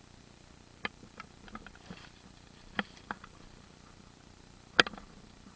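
A few scattered clicks and light knocks, with one sharp knock about five seconds in, over a steady low hum.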